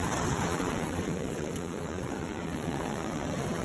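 Sea surf washing over a rocky shoreline: a steady rush of foaming water with no pauses.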